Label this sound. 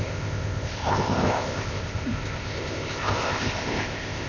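ocean waves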